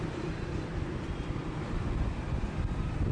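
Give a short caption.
Steady rush of road traffic and wind heard from a moving vehicle on a busy road.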